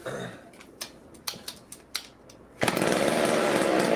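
Sachs Dolmar 105 two-stroke chainsaw being pull-started with the choke on and the throttle at half: a few clicks and rattles from the starter, then about three seconds in the engine catches and runs steadily and loudly.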